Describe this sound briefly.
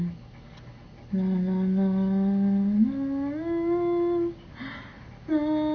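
A woman humming long, held notes in three phrases split by short pauses.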